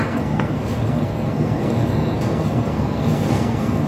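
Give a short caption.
A steady low hum.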